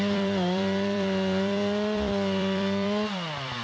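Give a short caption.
Two-stroke chainsaw cutting through a large oak trunk at full throttle, making the back cut to fell the tree. The revs drop sharply and climb back up several times as the throttle is let off and squeezed again.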